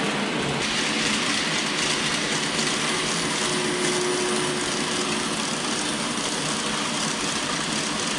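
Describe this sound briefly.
A KATO N-gauge 117 series model electric train running on the layout track: a steady rolling hiss of wheels on rail with motor whir.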